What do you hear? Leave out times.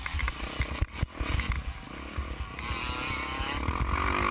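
Yamaha YZ450F motocross bike's single-cylinder four-stroke engine racing on a dirt track, revving up hard in long pulls and backing off for corners, heard up close from a bike-mounted camera with a low rumble of wind on the microphone.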